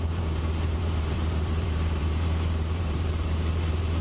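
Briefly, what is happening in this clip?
Cessna 150's Continental O-200 four-cylinder engine and propeller droning steadily in flight, heard inside the cabin.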